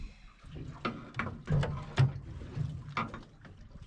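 Water slapping and sloshing against the hull of an anchored small boat, with irregular knocks and splashes, the strongest about halfway through.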